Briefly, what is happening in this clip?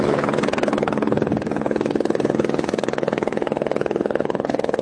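Airbus AS350 single-engine helicopter flying in and landing, its rotor running steadily the whole time.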